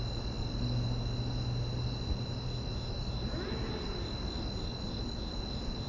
Soundscapes > Nature
Loud cricket and motorcycle
Recording crickets in backyard of my house in Columbus Ohio and motorcycle revs in background. Recorded by me zoom h1 essential
Motorcycle, revving